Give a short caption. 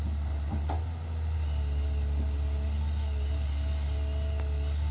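Crawler excavator's diesel engine running steadily under digging load, a constant low drone with higher tones that shift a little in pitch as the arm and bucket work.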